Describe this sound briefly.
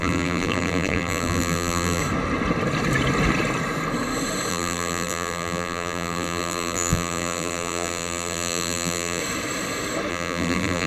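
Underwater sound of a scuba diver breathing through a regulator.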